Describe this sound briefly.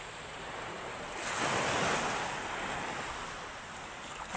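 Small waves washing up a sandy shore.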